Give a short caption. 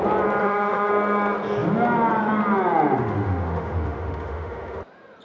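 Loud horn-like droning made of several held tones.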